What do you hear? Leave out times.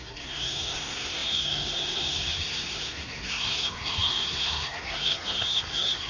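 MN99 1:12 scale RC crawler's small electric motor and gearbox whining high as it drives on concrete, the whine dropping out and coming back in short surges several times as the throttle is eased and pulsed.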